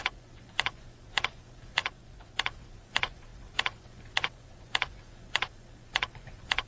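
Computer keyboard typing: single sharp keystrokes at an even pace, about two a second, as single-digit numbers are keyed into cell after cell of a data sheet.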